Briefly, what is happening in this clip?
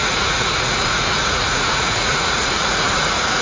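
Abrasive blasting nozzle blowing compressed air in a steady, unbroken hiss against a steel narrowboat hull, as the blast pot runs out of abrasive.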